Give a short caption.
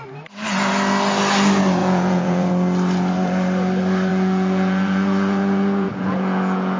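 Competition cars climbing a slalom hill-climb course at full throttle, heard in three separate passes joined by abrupt edits. Each engine runs at high revs, with sudden drops in pitch at the gear changes.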